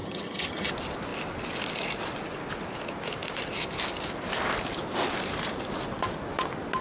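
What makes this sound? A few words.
hatchet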